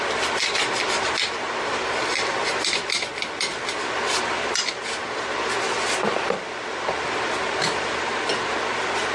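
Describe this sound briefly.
Scattered light clicks and taps from a metal speed square and a cardboard template being handled at a bench vise, over a steady hiss.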